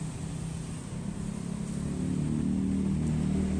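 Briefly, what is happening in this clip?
Steady road traffic on a busy city street, cars running past.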